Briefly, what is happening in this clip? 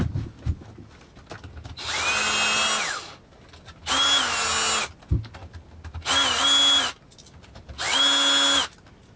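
Cordless drill-driver with a T35 Torx bit backing out the screws of a transmission's mechatronic cover.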